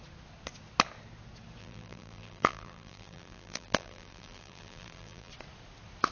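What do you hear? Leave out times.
Sharp, hollow pops of a perforated plastic pickleball struck by a paddle, about seven or eight at uneven intervals, some in quick pairs.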